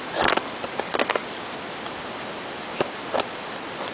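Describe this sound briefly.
A cat biting and gnawing on the stick of a wand toy up close: scattered sharp clicks and taps.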